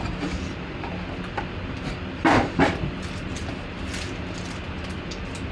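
Foil trading-card packs and their cardboard box being handled, with faint crinkles, rustles and clicks. About two seconds in, two loud knocks in quick succession.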